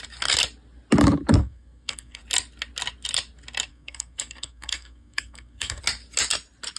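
Hard plastic parts of a Beast Wars Optimus Primal action figure clicking and knocking as its legs and joints are bent and repositioned by hand: a run of irregular light clicks, with two heavier knocks about one and a half seconds in.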